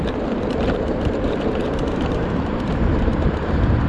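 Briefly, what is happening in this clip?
Ride on a three-wheeled electric scooter: steady low rumble of the wheels on the road and air past the microphone, with a faint steady whine and frequent small clicks and rattles.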